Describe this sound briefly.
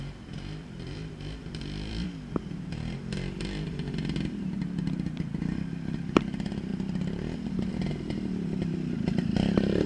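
A trials motorcycle engine revving and blipping up and down as the bike is ridden over rocks.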